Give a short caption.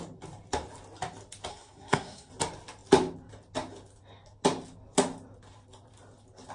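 Homemade slime being kneaded and slapped by hand.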